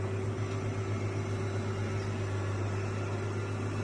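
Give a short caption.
Feed mixer wagon running while it unloads hay feed: a steady, unchanging low engine and machinery drone with a constant hum.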